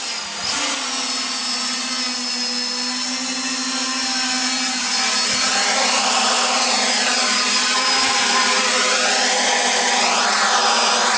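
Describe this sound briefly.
Brushless motors and propellers of a 450-size quadcopter whining, the pitch rising and falling with the throttle as it flies.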